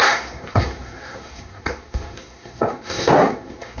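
Wooden rolling pin worked over a sheet of laminated dough on a stainless steel worktop: several short rubbing strokes and knocks, with a longer rub a little after three seconds and a sharp knock near the end.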